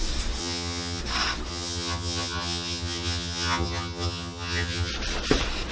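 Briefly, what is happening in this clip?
Cloth rag rubbing butcher block oil into a sanded cedar board: faint, soft wiping strokes with a few light clicks.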